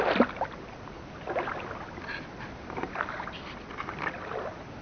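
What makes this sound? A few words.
wading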